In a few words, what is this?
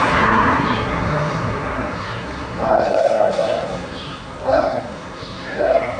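dog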